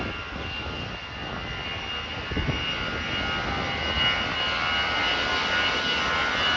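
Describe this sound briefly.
Juneyao Airlines narrowbody jet airliner on its takeoff roll, engines at takeoff thrust.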